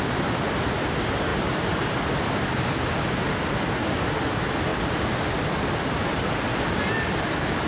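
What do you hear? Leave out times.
Steady rushing of a mountain stream pouring over rocks, an even hiss of water.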